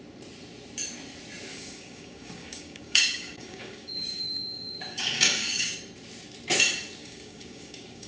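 Several sharp clinks and clatters, like dishes or utensils being handled, the loudest about three and seven seconds in, with a brief high steady tone in between.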